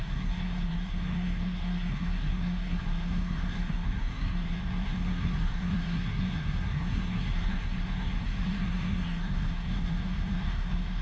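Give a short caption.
Harley-Davidson Dyna Fat Bob's air-cooled V-twin engine running steadily while cruising at freeway speed, with constant wind and road noise.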